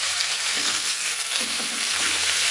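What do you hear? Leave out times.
Chunks of elephant foot yam and potato frying in hot mustard oil in a kadhai, a steady sizzle as they are stirred with a spatula.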